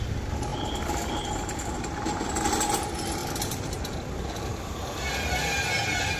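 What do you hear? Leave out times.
Steady street noise: a low traffic rumble with a constant hum and no single clear event.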